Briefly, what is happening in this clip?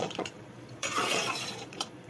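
Metal spoon stirring and scraping thick chickpea curry against the sides of an aluminium cooking pot, in about four separate bursts of strokes with short pauses between.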